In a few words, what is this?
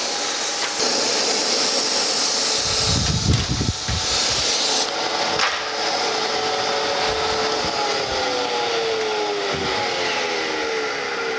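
surface grinder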